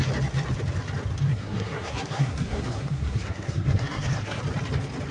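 Car cabin noise while driving in rain: a steady low engine and road rumble with an even hiss over it.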